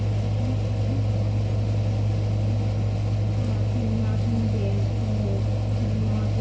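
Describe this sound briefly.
A steady low hum runs throughout, with faint, broken voice sounds behind it.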